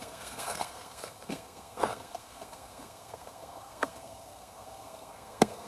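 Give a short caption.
Hands working among wiring and plastic trim at an interior fuse box under a dashboard: scattered small clicks and knocks.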